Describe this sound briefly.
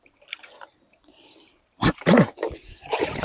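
Catch being shaken out of a wet mesh trap into a plastic basin.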